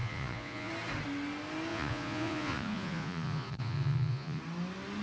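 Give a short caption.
Nissan Skyline R33 doing a skid, its rear tyres spinning and squealing on concrete.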